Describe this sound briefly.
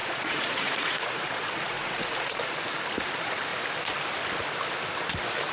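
Shovel digging into rocky, sandy ground: irregular scrapes and knocks of the blade against stones, and dug material tipped into a plastic bucket.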